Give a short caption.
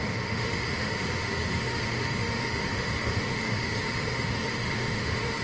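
Gas furnace starting up: the draft inducer motor runs with a steady high whine over a mechanical hum.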